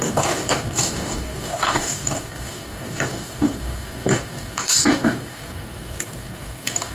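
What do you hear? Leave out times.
Small plastic zip bags of diamond painting drills rustling and crinkling as they are handled, with scattered light clicks and taps of bags and tools on the table.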